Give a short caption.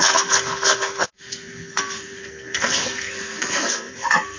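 Metal spatula scraping and knocking against a metal kadai in irregular strokes while stirring thick semolina halwa, over a faint steady hum.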